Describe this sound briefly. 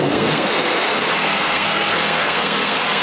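Steady rushing hiss of a SportCruiser light-sport aircraft's cockpit in flight, as heard through the headset and intercom feed.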